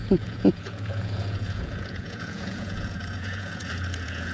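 Bicycle riding steadily over concrete: a constant low rumble of wind on the handlebar-mounted microphone and tyre noise. Two short rising chirps come about half a second in.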